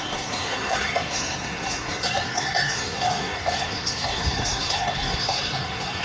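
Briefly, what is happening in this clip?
Bells on a herd of grazing alpine cattle clanking irregularly, with many overlapping high ringing tones.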